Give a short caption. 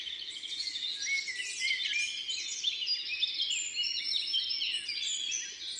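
Many songbirds singing at once: overlapping chirps, trills and fast repeated notes.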